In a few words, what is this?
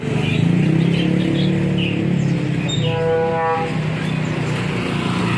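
traffic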